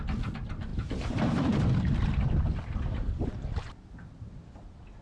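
Wind rumbling on the microphone, with irregular knocks and splashes of water. It quietens about four seconds in.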